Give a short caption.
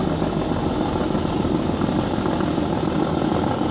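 Engines of a large multi-deck river passenger launch droning steadily as it passes, growing louder as it comes close.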